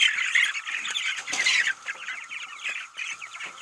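A flock of young pastured chickens peeping and squawking in a dense, continuous chorus as they crowd a feeder, loudest near the start and again about halfway through.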